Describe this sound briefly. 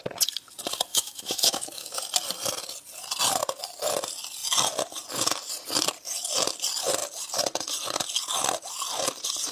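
Ice being bitten and chewed: a block of opaque white ice crunching in the mouth, many quick crunches one after another.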